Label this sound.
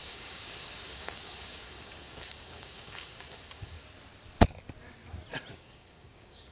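gunshot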